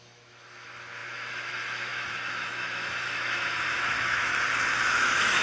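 Rushing noise that swells steadily louder over several seconds, the opening of a karaoke backing track.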